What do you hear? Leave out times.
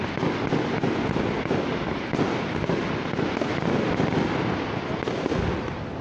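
An aerial fireworks display going off in a dense, continuous crackle of rapid bangs and pops.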